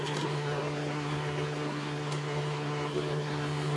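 Steady mechanical hum of a fan-like machine running, with a few faint small clicks near the start and once about halfway through.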